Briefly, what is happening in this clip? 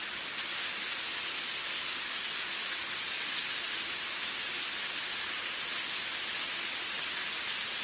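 Steady, unbroken rush of water, an even hiss weighted toward the high end, with no single splashes or changes.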